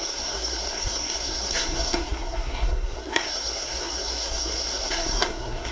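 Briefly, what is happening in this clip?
Pulsed jewelry laser welder (LaserStar iWeld) firing single shots.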